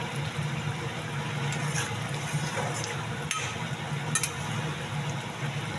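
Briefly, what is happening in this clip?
Curry of dhekі saag and masoor dal pakoras simmering in an iron kadai on a gas stove: a steady sizzling bubble.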